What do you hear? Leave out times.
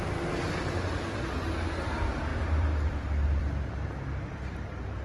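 Street traffic: a steady rumble of road vehicles.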